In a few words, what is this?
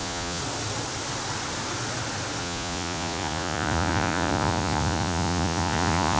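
ambient noise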